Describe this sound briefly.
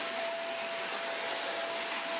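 iWoly cyclonic stick vacuum running steadily on a hard floor: a continuous rush of air with a high whine held on one note, fairly quiet for a vacuum, with a couple of brief dips as the floor head is moved.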